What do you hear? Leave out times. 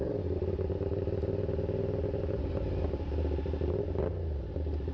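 CFMOTO 450SR's parallel-twin engine running under way, its pitch rising and falling several times as the throttle is opened and rolled off.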